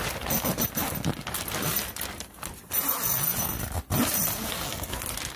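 Plastic sheeting of a zippered dust-barrier wall rustling and crinkling as it is pulled open, with irregular knocks and scrapes.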